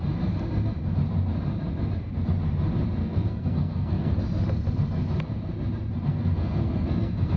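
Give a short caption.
Freight train of open-top coal hopper cars rolling past, a steady loud rumble with wheels clicking over the rail joints.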